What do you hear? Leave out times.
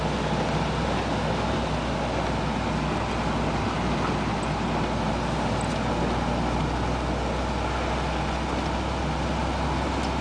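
Inside the cabin of a 1988 Isuzu Trooper with its four-cylinder engine, driving on rain-wet pavement: steady engine drone and tyre hiss.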